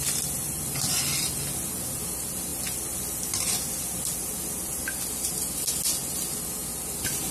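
Light clicks and rattles of fried masala peanuts shifting in a wire mesh strainer, scattered through the stretch, the sharpest a quick pair about five and a half seconds in, over a faint steady hiss.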